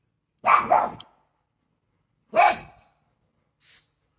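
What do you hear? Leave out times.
Dog barking: about five short barks spaced irregularly.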